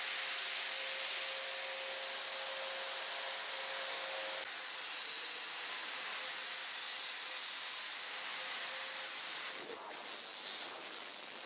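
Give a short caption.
Automatic ultrasonic cleaning machine for carbide inserts running: a loud, steady, high-pitched hiss with a faint whine from its pumps, ultrasonic tanks and hot-air dryer.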